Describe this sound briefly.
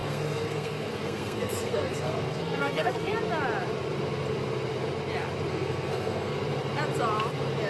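Steady low drone of a transit bus running, heard from inside the cabin, with voices talking over it.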